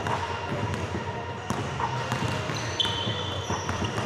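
A basketball bouncing on a gym floor with sneakers squeaking several times, over a background of people talking.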